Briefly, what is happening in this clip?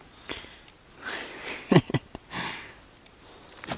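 Hands working in snow and ice slush at an ice-fishing hole: scattered quiet crunches, rustles and soft clicks.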